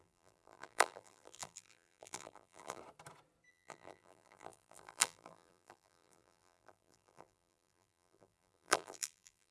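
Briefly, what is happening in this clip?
Tongue-and-groove pliers clicking and clacking against a hose clamp on a plastic air intake hose, with handling rustle between the clicks. The clicks come singly and irregularly.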